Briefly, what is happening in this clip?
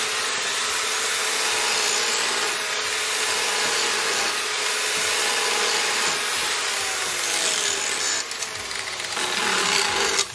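Angle grinder grinding the steel of a leaf-spring billhook blade: a steady, loud grinding noise.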